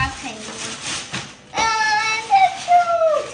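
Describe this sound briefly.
A young child's voice making wordless vocal sounds and squeals in several phrases.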